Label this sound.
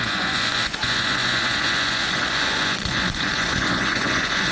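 welder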